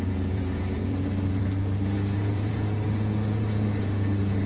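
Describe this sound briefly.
Tractor engine and a tractor-drawn Vinmax VM1300 forage harvester running steadily under load, cutting elephant grass, chopping it for silage and blowing it out through the spout. A loud, even drone with a low hum that holds steady throughout.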